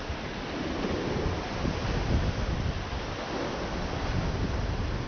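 Surf breaking and washing through shallow water over sand, with wind buffeting the microphone in uneven low gusts.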